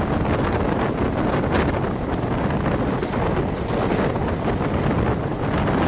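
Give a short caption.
Wind buffeting the microphone at the open door of a fast-moving train, over the steady running rumble of the trains on the rails.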